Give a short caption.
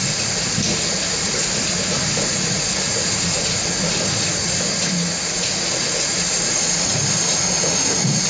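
Bath tap running a thin stream of water into a bathtub, a steady hiss throughout.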